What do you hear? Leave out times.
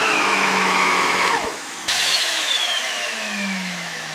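Central vacuum running with a power head on carpet, a steady rush of suction with a high motor whine.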